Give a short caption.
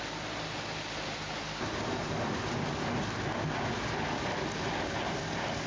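Tractor engine running steadily while pulling a Cicoria Special Cut square baler, which picks up, cuts and bales wheat straw. The baler's machinery noise is mixed in with the engine.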